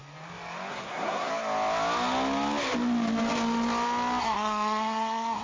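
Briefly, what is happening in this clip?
Rally car driving flat out past at close range.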